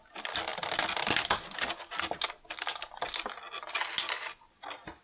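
Crinkling and rustling of a thin clear plastic bag being handled and opened, with sharp little clicks and crackles throughout.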